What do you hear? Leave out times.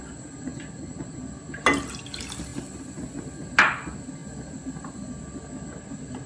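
Wooden spoon stirring a thin, watery curry in an aluminium pot, the liquid sloshing, with a handful of sharp knocks as the spoon hits the side of the pot, over a steady low hum.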